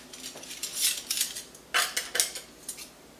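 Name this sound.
canning lids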